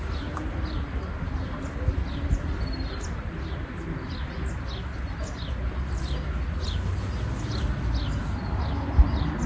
Black Francolin Larnaca
The call of a black francolin is a sound I wanted to record for many years, and yesterday I was lucky to find one in a near enough range.
I was sitting at a restaurant, and I heard one calling in the near by trees.
Also some other birds can be heard domestic and wild, some wind sound, a bit of traffic and maybe some voices in the distance.
Recorded with an iphone xs and the application just press record.
birds, black-francolin